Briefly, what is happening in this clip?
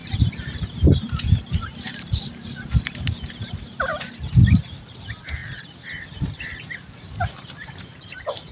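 Francolin (teetar) chicks giving soft, short peeping calls in quick runs of four or five, over a faint steady high tone.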